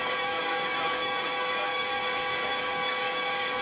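Steady hum with several fixed whining tones from a Eurocopter EC135 helicopter's turbines and drive train, heard through the cockpit intercom audio feed.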